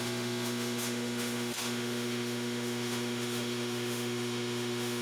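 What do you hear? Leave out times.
Submersible pump in the nutrient reservoir running with a steady mains hum as it floods the hydroponic table.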